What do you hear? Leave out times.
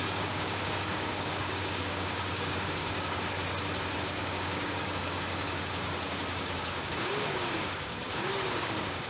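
2005 Ford F-150's 5.4-litre Triton V8 running just after a start: a steady fast idle.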